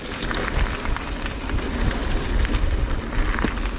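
Mountain bike descending a loose slate trail: tyres crunching over stones, with many sharp rattles and clicks from the bike, over a low wind rumble on the helmet camera's microphone.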